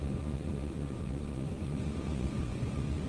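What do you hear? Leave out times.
Airliner cabin noise in flight, heard from inside at a window seat: a steady, deep rush of engine and airflow noise, with a faint steady hum of a couple of higher tones over it.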